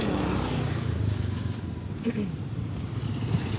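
Motorcycle and car traffic passing on the street: a steady engine rumble with hiss.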